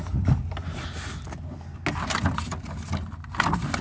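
Scattered light knocks, clicks and rustles of a plastic pickup door trim panel being handled and lined up against the door, in small clusters a little after the start, about two seconds in and near the end.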